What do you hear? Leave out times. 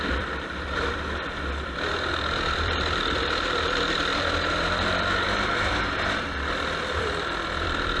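Go-kart engine heard from on board while driving a wet track, its revs rising and falling again and again as it slows for corners and accelerates out, with a steady hiss over it.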